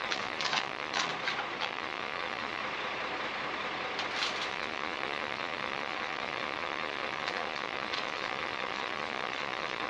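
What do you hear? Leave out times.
Grain truck engine running steadily while the truck is pulled up and straightened out, with a few sharp knocks and clunks.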